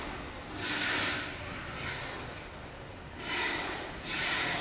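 Gas flame towers shooting fireballs: a loud whoosh about a second in, then two more close together near the end, each lasting about half a second.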